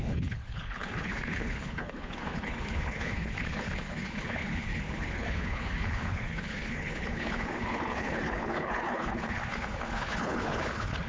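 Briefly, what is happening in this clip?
Mountain bike rolling along a dirt singletrack: wind rushing over the camera microphone, with the rumble and rattle of the tyres and bike over the trail.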